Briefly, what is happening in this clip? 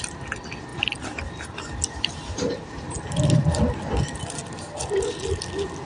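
Mostly quiet.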